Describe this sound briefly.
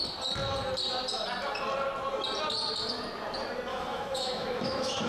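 Indoor basketball game: a basketball bouncing on the gym floor amid players' and spectators' voices and calls, echoing in the large hall.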